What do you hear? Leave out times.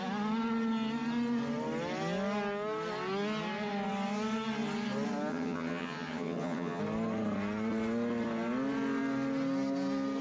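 Several small 49cc two-stroke dirt-bike engines running hard, their pitch climbing and dropping again over and over as the riders accelerate, shift and ease off.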